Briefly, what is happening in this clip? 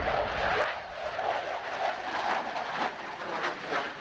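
Jet noise of an F-4EJ Kai Phantom II's two J79 turbojet engines as it passes close overhead and banks away: loud and rough.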